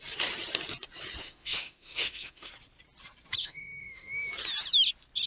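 Dry leaf litter rustling and soil scraped with a hand digger, in a string of short, noisy scrapes. About two-thirds of the way through, a high, wavering tone with overtones comes in for about a second and a half.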